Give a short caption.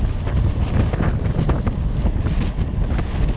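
Wind buffeting the microphone of a camera riding on a moving bicycle: a steady low rumble, with faint scattered clicks.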